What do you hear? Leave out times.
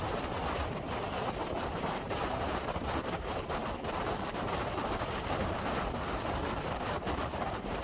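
Strong hurricane wind blowing across the microphone: a loud, steady rush of noise with no break.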